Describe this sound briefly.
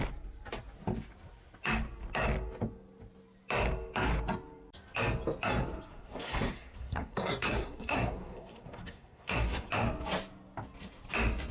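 Irregular series of sharp wooden knocks from a chisel being struck into a wooden board to cut out a circle, mixed with the clack of hollow clay bricks being set in place.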